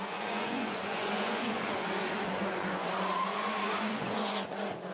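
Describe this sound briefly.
Rally car engines at full throttle on a tarmac stage, revs climbing and dropping through gear changes as car after car passes.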